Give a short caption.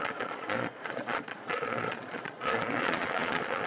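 Electric drive train of a FIRST robotics competition robot running as the robot drives across a tiled floor, heard from on board: a steady motor whine over a dense mechanical running noise.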